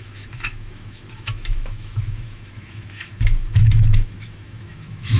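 Handling noise from a metal instrument chassis being turned over on a workbench: scattered light clicks and taps, with a few duller bumps about three to three and a half seconds in and again near the end.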